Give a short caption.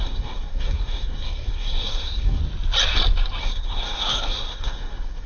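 Brushless 6S electric RC truck (ARRMA Siren 6S BLX, 1/10 scale, 4WD) driving over gravel.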